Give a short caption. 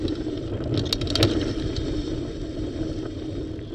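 Mountain bike riding fast over a rough dirt and stone trail, picked up by a camera mounted on the bike: a steady rumble of tyres on the ground with frequent rattles and sharp knocks from the bike over bumps.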